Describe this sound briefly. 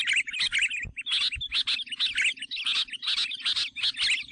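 Sooty-headed bulbul (kutilang) lure bird calling: a dense, rapid run of chattering chirps, broken only by brief pauses, used to draw in wild bulbuls.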